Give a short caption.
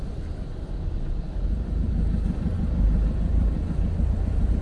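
Car road noise heard from inside the cabin while driving: a steady low rumble of engine and tyres that grows louder as the car gathers speed.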